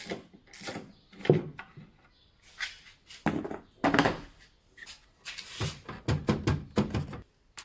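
Ratchet wrench clicking through its last couple of strokes on a BMW F30 tail-light mounting nut, then a run of plastic knocks, clicks and thunks as the tools and tail-light housing are handled. The loudest thunk comes about one and a half seconds in.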